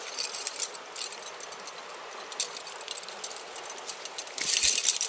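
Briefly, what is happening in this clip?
A fish stringer rattling and clinking as it is handled and a trout is put on it.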